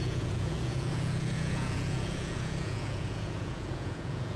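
Motorbikes and scooters passing on the street, their engines running as they go by, the sound slowly fading over the first few seconds, with faint voices in the background.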